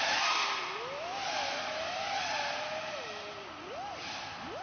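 FPV freestyle quadcopter's brushless motors and props whining under a rushing hiss, the pitch swooping up and down with the throttle, and two quick throttle punches near the end.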